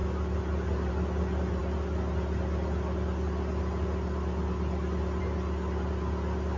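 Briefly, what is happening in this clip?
A steady low hum, like a running motor or electrical appliance, holding even with no change in pitch or level.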